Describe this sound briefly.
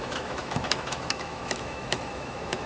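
H0 scale model trains running on the layout: a steady mechanical whirr with irregular clicks of the wheels passing over rail joints.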